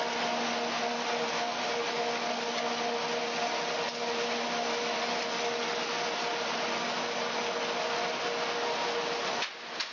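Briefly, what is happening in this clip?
Machinery of a pet food processing line running steadily.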